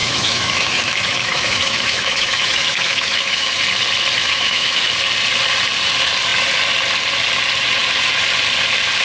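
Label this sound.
frying meat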